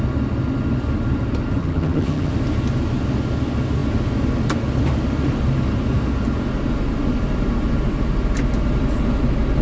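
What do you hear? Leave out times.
Heavy truck's diesel engine running steadily at a low even hum, with a couple of faint clicks late on.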